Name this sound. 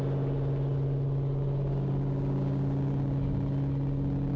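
car engine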